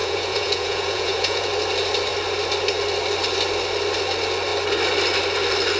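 Subway train running through a tunnel: a steady, loud rattling din of wheels on rails, with a few faint clicks.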